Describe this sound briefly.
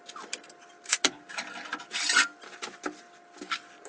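Spanners, nuts and washers clinking and clattering against steel threaded rod during hand assembly.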